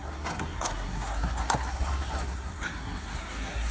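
Low, steady rumble of a car engine running nearby, swelling a little about one and a half seconds in, with a few faint clicks over it.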